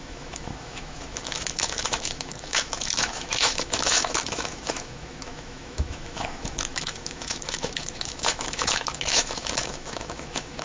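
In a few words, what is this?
foil wrapper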